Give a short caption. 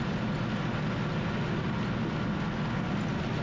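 Universal U650 tractor's four-cylinder diesel engine running steadily under load, together with the mounted Zmaj-Zemun 223 corn picker working as it takes in a row of dry corn stalks. The sound is loud and even throughout, with no change in engine speed.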